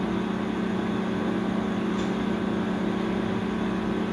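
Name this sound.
electrical hum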